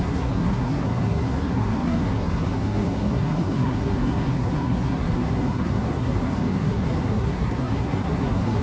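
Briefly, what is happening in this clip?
Case IH 8250 combine harvester running steadily while harvesting corn: an even machinery rumble with a few constant whining tones over it that do not change.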